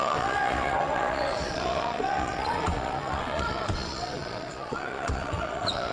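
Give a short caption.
A basketball bouncing at irregular intervals on a hardwood gym floor, under continuous overlapping voices of players and spectators in a large hall.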